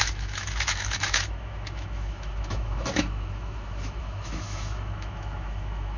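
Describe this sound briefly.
GAN 12 Maglev magnetic 3x3 speedcube being turned by hand, its plastic layers clicking and clacking.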